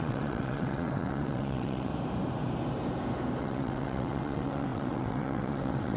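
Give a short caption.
New Holland 8070 combine harvester running in the field, its engine and threshing machinery giving a steady drone with a constant low hum, heard from on the machine.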